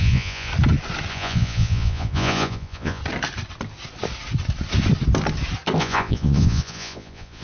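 Knocks and scraping as rigid foam insulation boards are picked up and laid on the foundation, several sharp knocks around the middle, over an uneven low rumble that drops away about six and a half seconds in.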